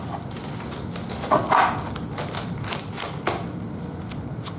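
An irregular run of light wooden knocks and clicks for about two seconds, loudest about one and a half seconds in, from the glued wooden ramp pieces being handled and set together.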